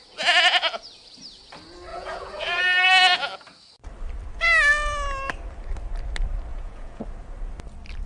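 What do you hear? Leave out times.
A string of animal sounds.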